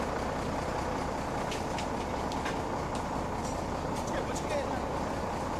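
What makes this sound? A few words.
truck engine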